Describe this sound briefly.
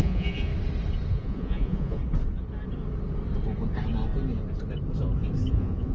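Steady low rumble of a vehicle driving through city traffic, heard from inside the vehicle.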